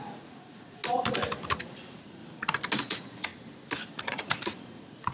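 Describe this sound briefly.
Computer keyboard keystrokes as a page name is typed, in short irregular bursts of clicks with pauses between them.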